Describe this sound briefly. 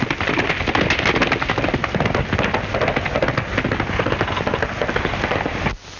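Hoofbeats of galloping horses and a runaway stagecoach.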